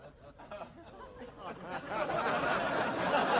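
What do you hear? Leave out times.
Sitcom studio audience laughing.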